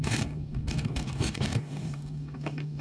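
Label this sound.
rotary cutter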